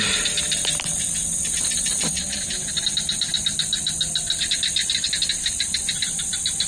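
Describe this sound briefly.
Night insects chirping in a rapid, even pulse over a steady high hum.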